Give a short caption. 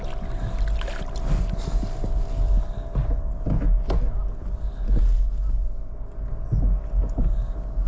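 Wind and sea water rumbling against a fishing kayak, with scattered knocks.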